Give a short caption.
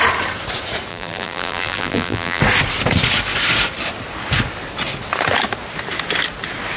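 Camping gear being handled by hand: irregular light knocks, clicks and rustles, with a few sharper clacks now and then.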